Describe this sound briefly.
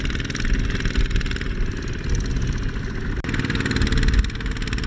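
Kubota power tiller's single-cylinder diesel engine running steadily under load as the walking tractor drags a loaded trailer through mud.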